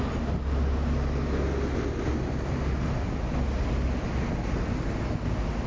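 Loud, steady road-traffic noise with a deep low rumble from heavy vehicles passing on a busy toll road.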